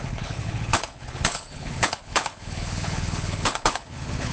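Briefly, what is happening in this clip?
Pistol shots in rapid pairs and strings, fired in competition, with short breaks between groups. Some hits leave a brief metallic ring from steel targets.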